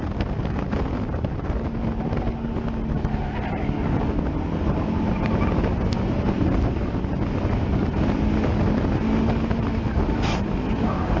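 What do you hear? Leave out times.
Onboard sound of a Caterham Seven racing car at speed on track: its four-cylinder engine's note climbing and dropping through gear changes, under heavy wind buffeting on the microphone in the open cockpit.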